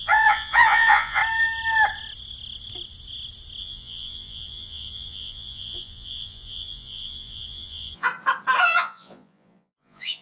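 A rooster crowing once, about half a second in, over a steady high-pitched hum that stops about two-thirds of the way through. A few sharp clicks follow, and a rough, noisy whir starts near the end.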